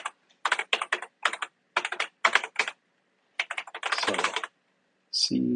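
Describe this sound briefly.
Typing on a computer keyboard in short bursts of rapid keystrokes with brief pauses between them, as text is edited.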